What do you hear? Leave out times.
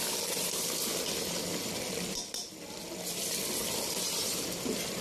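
Chicken feet sizzling in thick masala gravy in an aluminium pot while a metal spoon stirs them and scrapes the pot.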